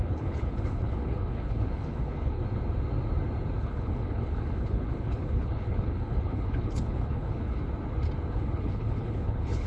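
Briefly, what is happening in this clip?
Steady low rumble of a car idling, heard from inside its cabin, with a few faint small clicks.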